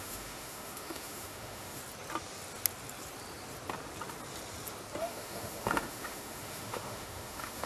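Scattered soft taps and rustles of cooked chicken being pulled apart by hand and dropped into an aluminium pot, over a steady outdoor background hiss.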